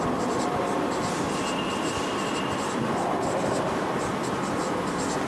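Marker writing on a whiteboard: the felt tip scratching across the board in a run of short strokes.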